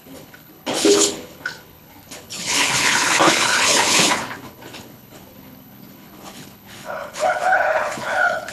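A rooster crowing twice: a loud, harsh crow about three seconds in and a fainter one near the end. A few light knocks of snail shells in an aluminium bowl come in between.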